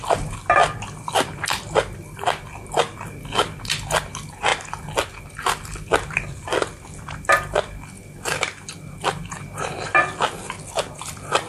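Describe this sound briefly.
Chewing and crunching of fresh raw vegetables.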